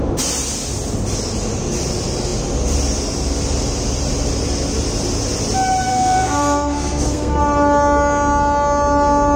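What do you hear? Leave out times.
Electric locomotive of an LHB express rolling slowly into a platform, humming steadily.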